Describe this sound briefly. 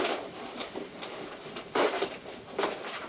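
Boxing gloves hitting as punches land on padded headgear and guarding gloves: a few sharp thuds, about three loud ones, with rustling and shuffling between.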